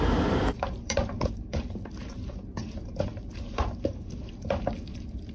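Chopsticks tossing wet shredded kelp salad in a stainless steel bowl: irregular light clicks and taps of the chopsticks against the metal, starting about half a second in.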